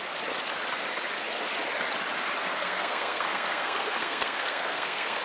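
A shallow, low-running mountain creek flowing over rocks, a steady rushing of water, with a light click of boots on stones about four and a half seconds in.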